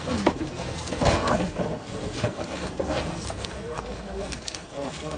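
Broken concrete and stones clicking and scraping as rescuers clear rubble by hand from around a trapped dog, with scattered short knocks. Low, indistinct voices and a steady low hum sit underneath.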